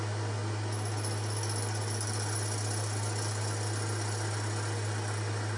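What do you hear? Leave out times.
Boxford lathe running with a steady low hum, taking a gentle facing cut on a thin aluminium plate held by its 3mm stud in an ER20 collet.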